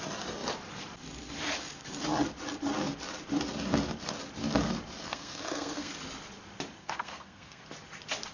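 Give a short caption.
A sock worn over two fingers rubbed along HO scale model railroad rails in quick, irregular scrubbing strokes, wiping grime off the rail heads.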